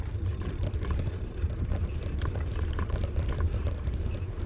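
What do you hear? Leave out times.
Steady low rumble of wind on the microphone and tyre noise while riding a folding bicycle, with a few faint clicks.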